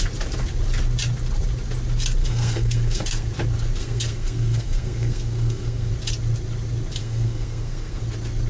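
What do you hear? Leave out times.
Camper van driven slowly over a potholed dirt track, heard from inside the cab: a steady low engine and road hum with scattered rattles and knocks from the van's body and contents as it jolts through the holes.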